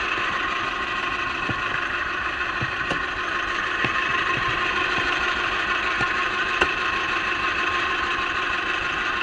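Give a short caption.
Small fishing boat's engine running steadily at trolling speed, a constant even drone.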